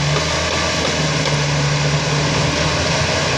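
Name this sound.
jeep engine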